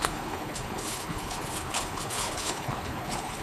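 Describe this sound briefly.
A bare 9 mm snap-off utility-knife blade, a Dorco 60° blade, slicing through a hand-held sheet of paper: a run of short scratchy cuts and ticks, the blade cutting well.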